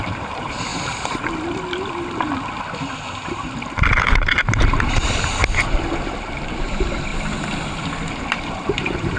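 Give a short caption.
Muffled underwater ambience of a scuba dive.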